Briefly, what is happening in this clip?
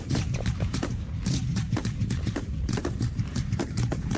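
Fireworks finale barrage: aerial shells bursting in rapid, overlapping bangs over a heavy low rumble.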